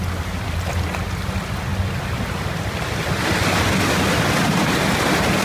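A sea wave washing up the stony beach: a rushing wash that swells about three seconds in and fades near the end. Wind rumbles on the microphone underneath.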